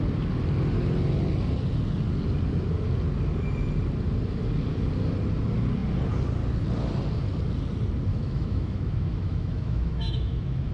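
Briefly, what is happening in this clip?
City street traffic heard from a moving bicycle: jeepney, car and motorcycle engines running close alongside, over a steady low rumble.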